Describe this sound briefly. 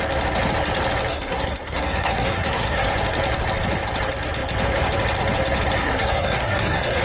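Longarm quilting machine stitching, its needle running at a fast, even stitch rate with a steady hum as it free-motion quilts fill work.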